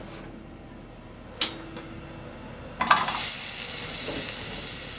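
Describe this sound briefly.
Sliced negi and onion sizzling in oil in a nonstick frying pan.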